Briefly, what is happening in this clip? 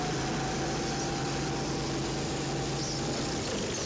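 Small go-kart engines running loud and steady under throttle.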